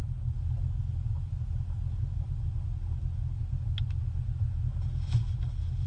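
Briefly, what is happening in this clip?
Boat engine running steadily at slow cruising speed: a deep, even rumble, with a few light clicks and knocks now and then.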